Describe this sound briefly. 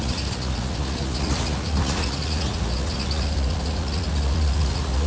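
Scania OmniCity single-deck bus under way, heard from inside the saloon.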